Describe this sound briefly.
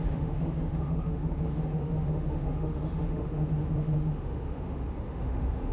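Steady engine and road noise of a small truck running at highway speed, heard from inside the cab.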